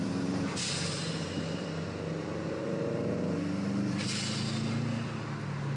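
Turbocharged Subaru engine accelerating through the gears: its note climbs for a couple of seconds and drops at a shift about three and a half seconds in. A short burst of hiss comes twice, about half a second in and again just after the shift, as turbo air vents off the throttle.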